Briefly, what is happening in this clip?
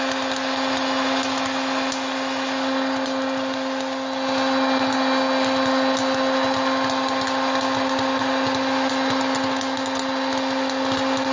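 Hot air popcorn maker's fan running with a steady hum and rush of air while corn kernels pop.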